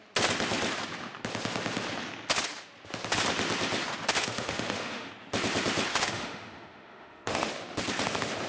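MP5-style submachine gun firing on full automatic in a string of short bursts, about seven, each a rapid run of shots with brief pauses between.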